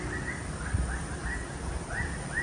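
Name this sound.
animal chirping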